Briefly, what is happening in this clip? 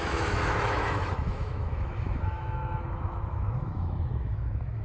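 Modified saloon race car passing at speed.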